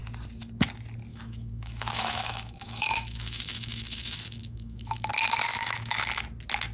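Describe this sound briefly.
Candy packaging being handled and opened by hand: plastic wrappers and a cardboard box crinkling, crunching and tearing in irregular short bursts, with sharp clicks between them.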